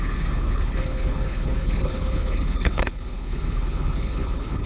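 Steady helicopter engine and rotor drone heard inside the cabin in flight, with a brief clatter a little after two and a half seconds in.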